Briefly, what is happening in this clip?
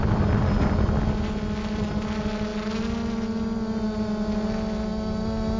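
DJI Phantom quadcopter's electric motors and propellers whining steadily, heard close from the camera slung beneath it, the pitch shifting slightly as the craft manoeuvres.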